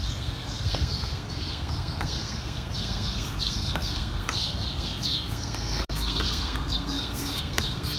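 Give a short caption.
Small birds chirping in quick, repeated short notes over a steady low background rumble.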